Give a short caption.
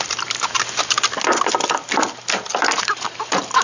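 Hooked catfish splashing and thrashing at the water's surface as it is played, netted and lifted out, a string of separate splashes.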